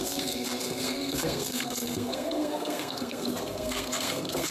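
Stone pestle (ulekan) crushing and grinding chillies and shallots against a clay mortar (cobek), a run of irregular wet scraping and squashing strokes.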